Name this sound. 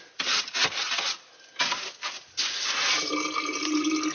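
water pouring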